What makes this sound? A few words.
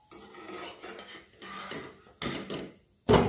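spatula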